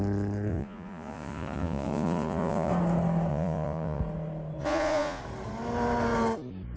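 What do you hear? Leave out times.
Rally cars at full throttle on a gravel forest road, in several short clips cut one after another: engines revving high, the note rising and falling with gear changes as each car passes.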